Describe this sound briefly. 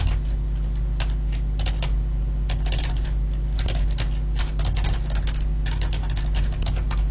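Typing on a computer keyboard.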